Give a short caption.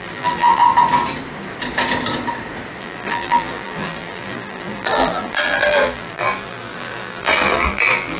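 Enamel pot lids and a metal spoon clanking and clinking against enamel pots, in scattered knocks with a few short rings.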